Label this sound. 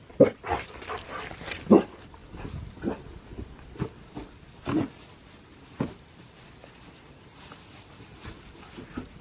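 dog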